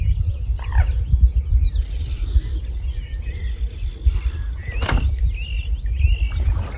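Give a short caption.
Outdoor lakeside ambience: wind rumbling on the microphone, with scattered birdsong chirps throughout.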